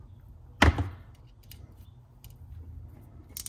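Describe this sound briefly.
Hand crimp tool clicking as Deutsch contact pins are crimped onto wire ends, with the tool and small parts knocking on the bench. A handful of sharp clicks and knocks with fainter ticks between.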